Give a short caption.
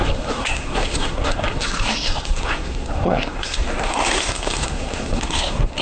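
Close-miked biting and chewing of a fried bun with a crisp golden crust: irregular crunches and wet mouth sounds.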